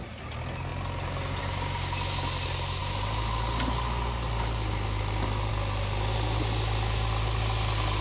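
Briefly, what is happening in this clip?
Heavy diesel engine running loudly.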